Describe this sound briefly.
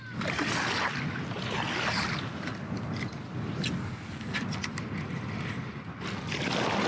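Wind buffeting the microphone over water lapping and splashing around an inflatable paddle board, swelling and easing in gusts.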